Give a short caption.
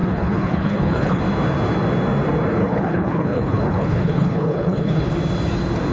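JF-17 Thunder fighter jet flying overhead.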